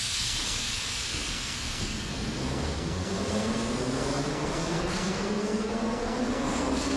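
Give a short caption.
Metrowagonmash-built metro train pulling away from a station: its traction motors whine in a stack of tones that climb steadily in pitch as it accelerates, over the rumble of the wheels on the rails.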